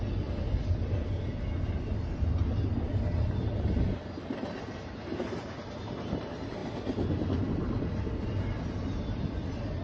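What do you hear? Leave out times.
Double-stack intermodal container train's well cars rolling past, steel wheels on rail with a clickety-clack.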